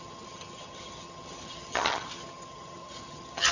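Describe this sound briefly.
Card stock and small craft supplies handled on a tabletop.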